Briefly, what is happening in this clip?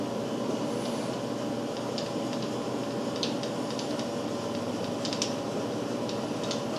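Electric motor of a homemade radial drill running steadily with an even hum.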